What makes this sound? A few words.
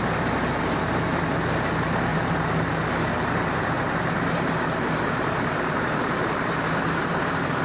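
truck engine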